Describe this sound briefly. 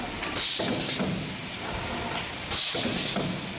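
Automatic wire star-frame making machine for spider strainers cycling.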